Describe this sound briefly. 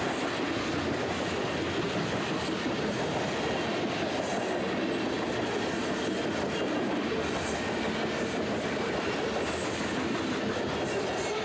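Freight train of covered grain hopper cars rolling past close by: a steady, loud rumble of steel wheels on rail, with the clickety-clack of wheels passing over rail joints.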